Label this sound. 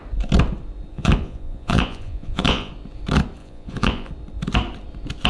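knife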